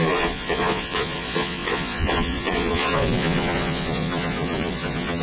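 Metal spoon stirring in an aluminium cooking pot over a wood fire, clinking sharply against the pot a few times, over a steady sizzle of spice paste frying in oil.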